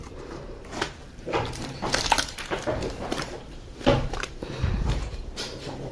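A hand stirring and kneading soaked cattle feed in a metal pan: irregular wet squelches, scrapes and knocks against the pan, with a dull low rumble about four and a half seconds in.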